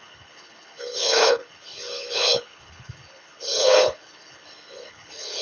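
Skew chisel point cutting a series of small V-grooves into a spinning ash spindle on a wood lathe. Each cut is a short hissing scrape, about five in all, a second or so apart.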